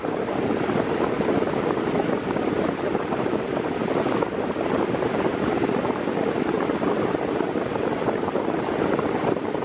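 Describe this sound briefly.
Mondial Maxi Power 40 cm 140 W fan running on its medium speed, a steady rush of air and motor noise.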